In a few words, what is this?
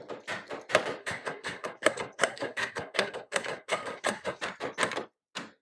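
reed profiler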